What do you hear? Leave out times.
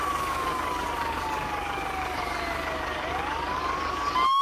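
Police siren wailing.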